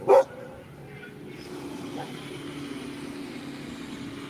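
A dog barks once near the start. From about one and a half seconds in, a motor vehicle's engine runs with a steady drone.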